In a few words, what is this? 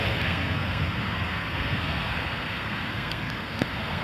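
rain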